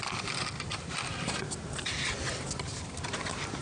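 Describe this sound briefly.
Close handling noise: rustling and scraping with scattered sharp clicks.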